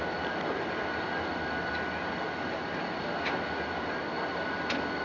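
Several diesel freight locomotives running as they pass close by at low speed, a steady dense engine noise, with two brief sharp clicks about a second and a half apart near the middle.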